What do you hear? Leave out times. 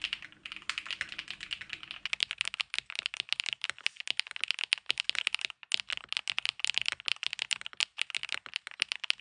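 Continuous fast typing on a Chosfox Fox65 mechanical keyboard built all-foam on an FR4 plate with Chosfox White Fox switches and PBT keycaps: a dense run of keystrokes with a sound like rolling gravel, broken by a few short pauses.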